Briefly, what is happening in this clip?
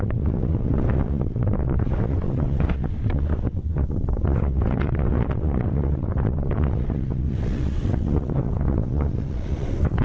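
Wind buffeting the microphone of a camera moving fast down a ski slope: a loud, steady low rumble, broken by many short scraping hisses of snow under the rider.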